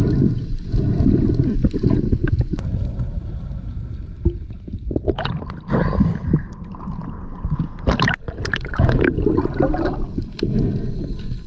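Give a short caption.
Underwater sound through an action camera's housing.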